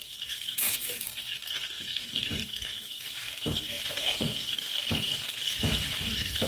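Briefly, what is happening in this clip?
Coconut cooking oil heating in a black metal wok over a wood fire, hissing steadily.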